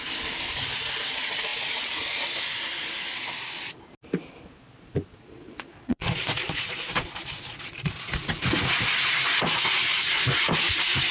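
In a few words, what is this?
sponge scrubbing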